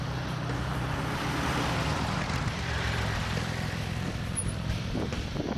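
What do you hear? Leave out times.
1955 Chevrolet 3100 pickup's rebuilt 235 cubic-inch inline-six running as the truck drives past close by and pulls away.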